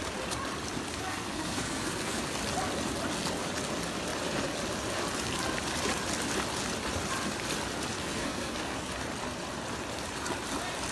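Steady rushing noise of muddy runoff water flowing down the street after a mudflow, with faint voices in the background.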